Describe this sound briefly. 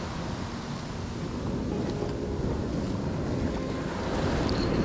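Sea surf washing in steadily, with wind buffeting the microphone.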